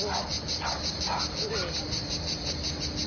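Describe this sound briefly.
A chorus of insects, a high, rapidly pulsing shrill that holds steady.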